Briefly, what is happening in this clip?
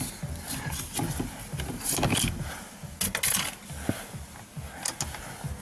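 Metal hand tools clinking and clattering in irregular knocks.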